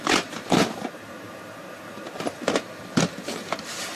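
VHS tape cases being handled: two sharp plastic knocks in the first second, then a few lighter clicks and taps around three seconds in.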